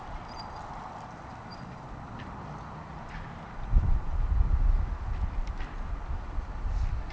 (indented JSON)
{
  "title": "N Cascade Ave, Colorado Springs, CO, USA - Wind in the Trees",
  "date": "2018-04-28 16:27:00",
  "description": "Northwest Corner of South Hall Quad. Dead Cat used. Set 18\" off the ground on the stone base of a lamp post pointed up at the tree branches.",
  "latitude": "38.85",
  "longitude": "-104.82",
  "altitude": "1846",
  "timezone": "America/Denver"
}